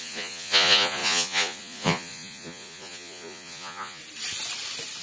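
Chicken, onion and tomato sizzling in a hot blackened wok over a gas burner while a spatula stirs and scrapes it. A quick run of sharp clanks of the spatula against the wok comes about a second in, and another shortly after.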